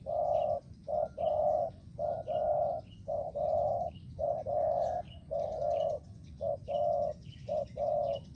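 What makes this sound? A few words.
dove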